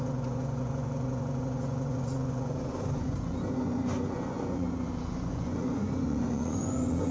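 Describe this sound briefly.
Alexander Dennis Enviro200 single-deck bus engine running at a steady note.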